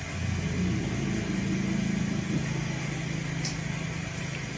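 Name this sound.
motor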